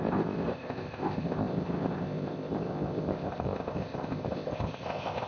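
Steady running noise of a vehicle carrying the camera along a road: a dense, unbroken rumble with no breaks or changes.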